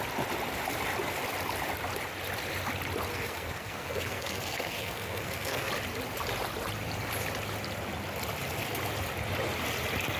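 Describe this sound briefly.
Shallow, fast-flowing river rushing steadily over a stony bed, with a few short splashes.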